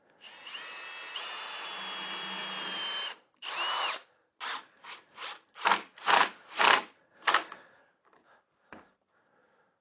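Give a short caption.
Cordless drill boring a screw hole through a plywood block.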